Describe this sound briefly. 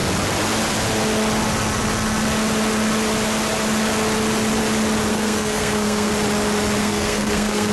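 Model airplane's motor and propeller at full throttle, heard from a camera on board: a loud, steady drone that starts suddenly on the takeoff run and holds one pitch through the climb, over a constant rush of air.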